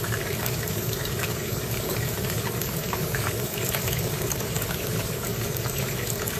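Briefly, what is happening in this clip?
Starch-coated chicken thigh pieces deep-frying in hot oil: a steady, dense sizzle and crackle of bubbling oil, with a few sharper clicks.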